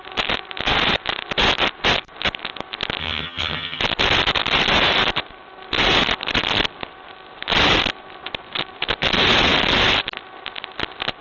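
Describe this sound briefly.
Harsh crackling static from an FPV racing drone's analog video link, bursting in and out irregularly as the signal breaks up, with faint steady tones beneath.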